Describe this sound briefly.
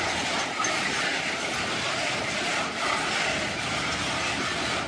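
Freight train wagons rolling past close by: a steady, loud rumble and rattle of steel wheels on the rails, with occasional clacks as wheels cross rail joints.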